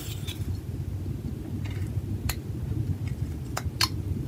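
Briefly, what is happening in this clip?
Whittling knife making small cuts in a wooden figure: faint, short scrapes of the blade through the wood and a handful of sharp little clicks, over a low steady hum.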